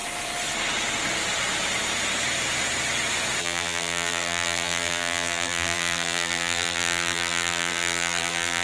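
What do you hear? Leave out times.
A band sawmill running: a steady, even mechanical hiss and hum of the blade and its drive, with no pauses or changes.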